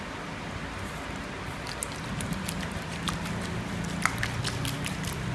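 Wooden chopsticks stirring and brushing silkworm cocoons in a pot of water, drawing up loose silk filament ends to begin reeling. Light clicks and scratchy ticks grow busier from about one and a half seconds in, over a low steady hum.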